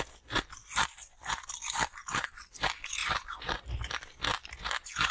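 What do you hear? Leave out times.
Close-miked crunching of ice being bitten and chewed: a dense run of sharp crunches and cracks.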